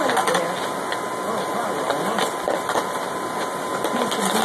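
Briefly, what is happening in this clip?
A cat chewing and tearing at paper: soft, irregular crinkling and clicking, with a handful of louder tears scattered through.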